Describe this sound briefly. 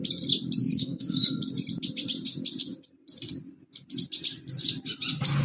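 Male van Hasselt's sunbird (kolibri ninja) singing.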